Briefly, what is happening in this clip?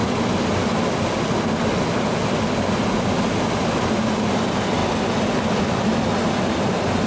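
Small mountain waterfall pouring into a shallow rocky pool: a steady, unbroken rush and splash of falling water.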